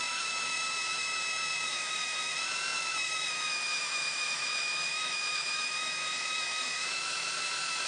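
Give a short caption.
A handheld power tool cutting through steel square tube.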